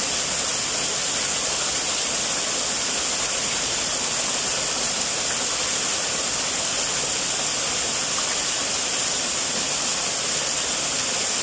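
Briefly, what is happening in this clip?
Small waterfall, two thin streams splashing steadily into a shallow rock pool: an even, unbroken rush of falling water, high and hissy.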